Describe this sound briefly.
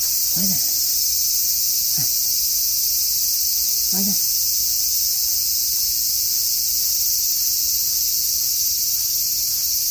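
Steady high-pitched chorus of insects.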